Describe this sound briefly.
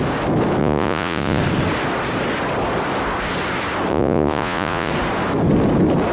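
Freefall wind blasting over the camera's microphone.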